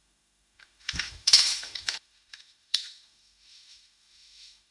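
Handling noise: a padded paper mailing envelope crackling and crinkling loudly for about a second, followed by a few sharp clicks of small hard objects.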